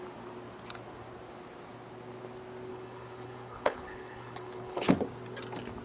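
A series of clicks and knocks as a car's driver's door is unlatched and swung open, the loudest about four and a half seconds in, over a faint steady hum.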